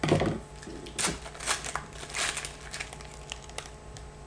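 A foil trading-card pack wrapper crinkling in several short bursts as the pack is opened and the cards are pulled out.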